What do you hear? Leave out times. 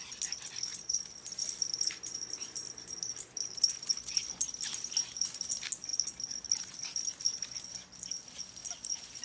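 Small dogs playing rough, with scuffling and scattered short yips and barks.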